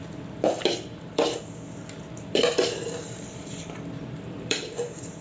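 A metal spoon scraping and clinking against the inside of a stainless steel bowl, scooping out crumbly steamed sago puttu: several sharp scrapes and clinks at uneven intervals, some in quick pairs.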